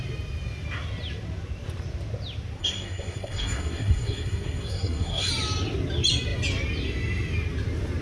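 Birds chirping and calling: short high chirps and quick downward-sliding notes, coming more often in the second half, over a steady low background rumble.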